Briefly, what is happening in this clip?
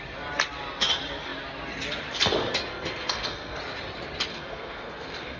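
Golf club striking balls off a driving-range mat: several sharp cracks.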